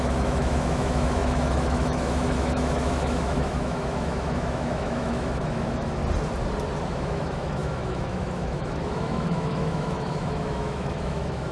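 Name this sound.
bus engine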